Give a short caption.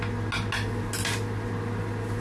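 A knife and a cardboard cake board clicking and scraping against a hard worktop while sponge cake is cut, in two clusters of short taps, over a steady low hum.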